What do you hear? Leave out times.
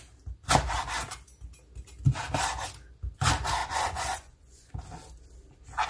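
A large kitchen knife chops firm, peeled watermelon rind into cubes on a wooden cutting board.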